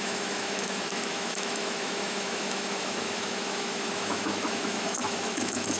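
Small scissors snipping thin card, faint clicks and scratches of the blades and paper, with a cluster of clicks and one sharper click about four and a half seconds in.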